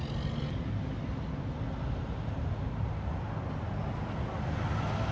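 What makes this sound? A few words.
semi truck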